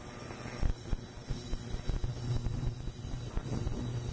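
VEVOR benchtop ultrasonic cleaner running its cycle: a steady low hum under a dense hiss with fine crackle from the bath, and a thin high tone held over it.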